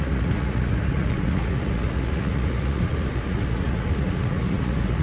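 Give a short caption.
Jet airliner's turbofan engines and rushing air heard inside the cabin, a steady drone with a low hum, on the descent to landing.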